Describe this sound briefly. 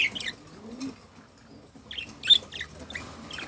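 Budgerigars chattering in an aviary: many quick, sharp chirps and squawks from a courting pair at a nest box, the male's display chatter.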